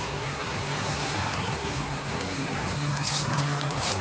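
A steady low motor hum under a haze of outdoor background noise.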